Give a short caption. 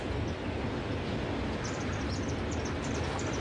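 A train rolling past, a steady low rumble of its wagons.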